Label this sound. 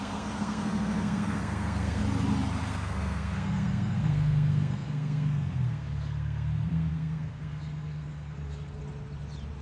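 traffic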